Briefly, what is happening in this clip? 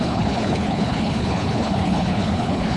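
Steady rushing of water pouring over a dam spillway, a continuous low rumble and hiss.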